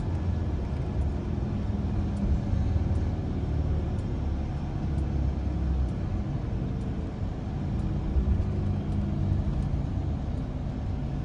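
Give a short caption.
Mercedes-Benz Tourismo coach on the move, heard from inside the passenger cabin.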